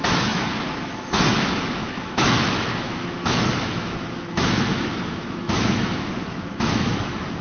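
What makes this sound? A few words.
forging hammer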